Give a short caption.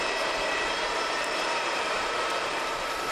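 Tolmac MT12 front-mounted potato lifter and its tractor working through a potato row, a steady loud mechanical running noise with a constant high whine.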